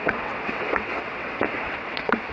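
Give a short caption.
Footsteps climbing stone steps.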